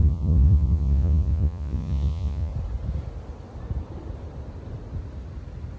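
Wind buffeting a phone microphone outdoors, a gusty low rumble that is strongest in the first couple of seconds and then eases off.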